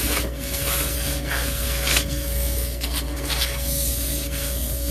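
Paper towel wiping a wooden countertop: faint rubbing strokes, over a low steady hum.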